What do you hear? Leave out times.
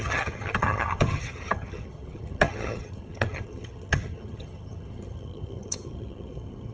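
Light scattered clicks and scrapes of metal tongs against a plastic mixing bowl as a slice of bread is pressed and turned in batter, over a steady low hum.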